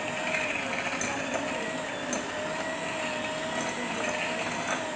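Electric hand mixer running steadily on its lowest speed, its beaters creaming butter and brown sugar, with a steady motor whine and a few faint ticks.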